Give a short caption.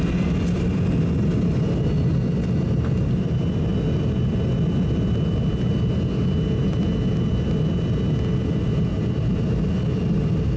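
Embraer 175's GE CF34 turbofan engines heard from inside the cabin.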